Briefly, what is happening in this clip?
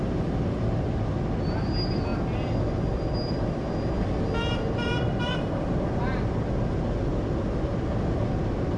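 Diesel engine of a CC 206 diesel-electric locomotive running with a steady deep rumble as the locomotive moves slowly up to the carriages to be coupled on. Voices are heard over the rumble.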